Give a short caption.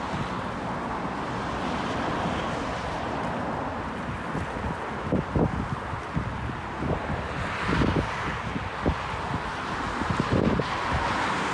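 Steady road traffic from a multi-lane road, picked up by an iPhone X's microphone.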